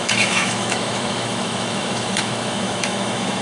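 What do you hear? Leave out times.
A 3D-printed plastic part being twisted and pried loose from a printer's build plate: a few sharp clicks and cracks.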